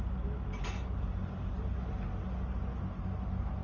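A car running: a steady, loud, low engine-and-road drone. A brief clink comes about a second in.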